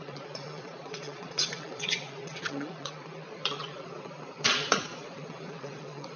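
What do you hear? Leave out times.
Eggs being cracked on the rim of a stainless steel mixing bowl: a series of sharp taps and shell clicks.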